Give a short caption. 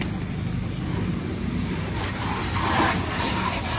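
Splashing, rushing water with a motor running underneath.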